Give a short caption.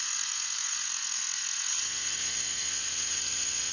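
Homemade tattoo machine's small DC motor running with a steady buzz as the needle is worked on skin.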